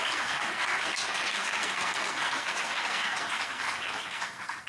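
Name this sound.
applause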